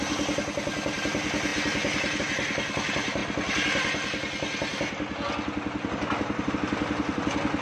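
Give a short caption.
Engine-driven circular saw on a mobile sawmill running steadily while its large blade rips lengthwise through a log.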